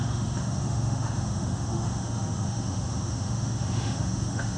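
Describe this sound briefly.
Wild turkeys clucking now and then from their roost in the trees: short scattered clucks, with a few higher falling chirps. Under them runs a steady high hiss and a low hum.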